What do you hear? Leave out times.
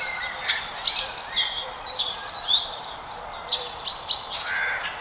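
Several songbirds singing in overlapping short phrases of chirps, trills and rapid repeated notes, over a faint steady background hiss.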